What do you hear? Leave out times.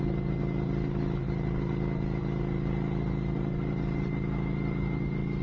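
Motorcycle engine running steadily at cruising speed on the open road, with tyre and wind noise under it.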